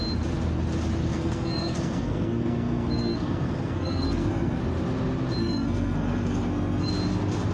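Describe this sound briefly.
Bus engine running as the bus drives, heard from inside the passenger cabin over road noise, its pitch rising and falling as it pulls away and slows.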